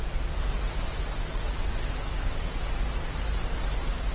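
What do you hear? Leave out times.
Steady recording background noise: an even hiss over a low hum or rumble, with a thin high-pitched whine throughout and no voice.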